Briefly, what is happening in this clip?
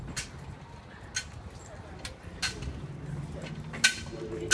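A series of about seven sharp, irregularly spaced clicks or taps.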